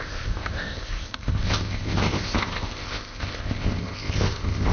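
Full-suspension Giant Reign mountain bike rolling down rough slickrock: a low rumble with about ten irregular sharp clacks and rattles as the wheels drop over rock edges, one of the sharpest about one and a half seconds in.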